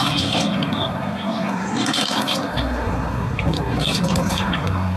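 Water dripping and trickling from wet hair into a glass bowl of water as the hair is rinsed and squeezed out by hand, with scattered small splashes.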